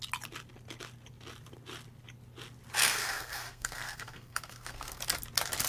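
Crunching and chewing of Tostitos Hint of Guacamole tortilla chips in the mouth, a series of crisp crackles. About two and a half seconds in, the chip bag rustles loudly for about a second as a hand goes into it, and the crunching goes on.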